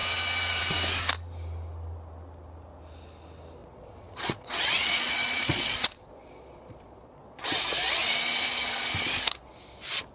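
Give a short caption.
Handheld power drill boring holes in a wooden board.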